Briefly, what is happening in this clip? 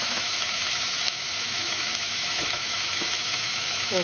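Chopped vegetables sizzling steadily in hot oil and ghee in a pot.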